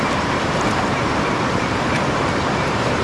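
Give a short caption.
Steady rush of flowing stream water.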